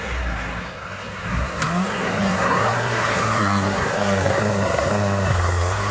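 Off-road 4x4's engine revving, its pitch climbing about one and a half seconds in, then running steady and loud.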